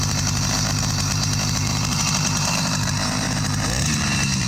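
80cc two-stroke bicycle engine kit running at a steady idle, then winding down near the end as it is shut off.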